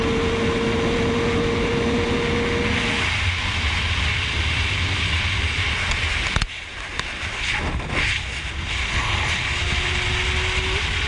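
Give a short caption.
Sport bike engine running at speed in sixth gear under heavy wind rush.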